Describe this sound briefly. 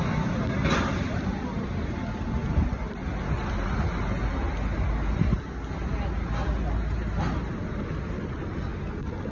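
Steady low rumble of buses and road traffic.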